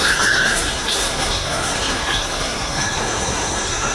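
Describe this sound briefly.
Forest ambience.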